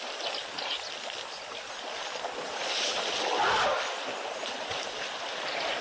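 Elephants wallowing in a mud hole: wet mud and water sloshing and splashing, with one louder splash about three and a half seconds in.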